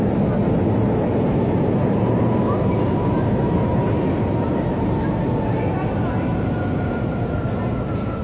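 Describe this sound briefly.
Kryvyi Rih underground speed tram (metrotram) coming into a vaulted underground station.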